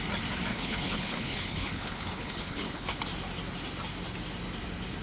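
Steady low engine-like hum over outdoor background noise, with a couple of faint clicks about two and a half seconds in.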